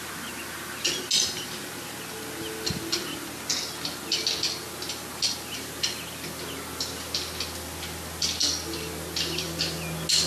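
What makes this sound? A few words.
drawing tool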